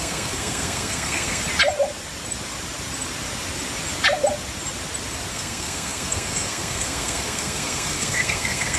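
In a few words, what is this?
coucal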